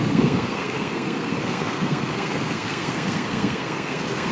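Steady rushing noise like surf or wind, swelling slightly in loudness now and then, with no voice or tune in it.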